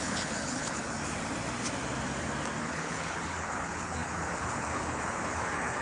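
Road traffic: cars, among them a police car, driving along a multi-lane street, a steady rush of engine and tyre noise.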